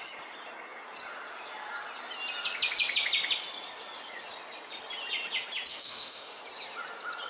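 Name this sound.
bird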